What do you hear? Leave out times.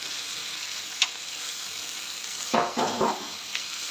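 Water spinach (kangkung) sizzling as it hits a hot wok of fried dried shrimp.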